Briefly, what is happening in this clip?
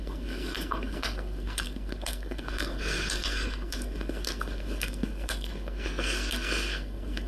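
A person chewing a mouthful of oven-baked potato balls.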